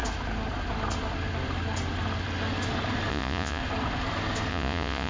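Motor vehicle driving off-road: a steady low engine and drivetrain drone with road noise. A short, high tick repeats evenly a little faster than once a second throughout.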